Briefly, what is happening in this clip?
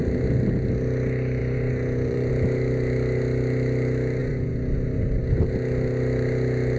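An engine running steadily at one constant speed.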